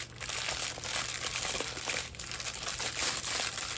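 Plastic packaging of diamond-painting drill bags crinkling as it is handled and rummaged through: a dense, continuous run of fine crackles.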